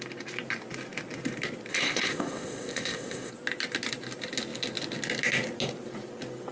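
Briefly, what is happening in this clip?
Irregular clicks and taps of hands pressing and working on a laptop's plastic bottom cover, plastic parts knocking and snapping together.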